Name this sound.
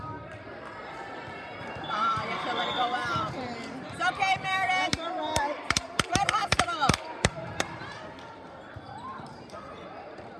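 volleyball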